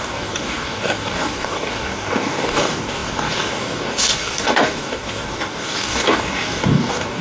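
A burning wagon crackling and hissing steadily, with a few sharp knocks and clatters near the middle.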